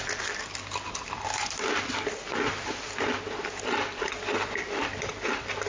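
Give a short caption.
A person chewing a crisp buttered black pepper cracker: faint, irregular crunches and mouth clicks.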